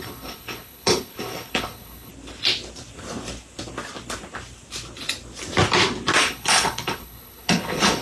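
Light, scattered clicks and taps of thin metal cutting dies being handled and set down over stamped cardstock on a mat, with a quick run of three sharper clicks about five and a half seconds in.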